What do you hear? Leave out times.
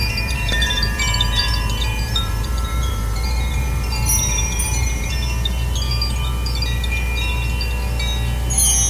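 Hand-held chimes swayed and shaken, with many small bright metal notes ringing and overlapping.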